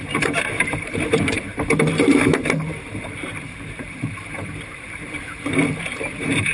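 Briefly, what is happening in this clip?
A racing sailboat under way: water rushing and splashing along the hull, with wind on the microphone.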